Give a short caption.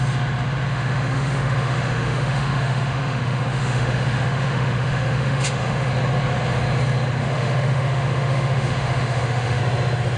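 Train passing, its diesel locomotive running with a steady low drone over a broad rumble that grows slowly louder.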